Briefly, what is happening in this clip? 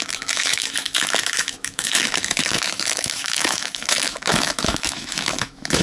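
Foil trading-card pack being torn open and crinkled in the hands: a dense crackle of foil wrapper with sharp snaps.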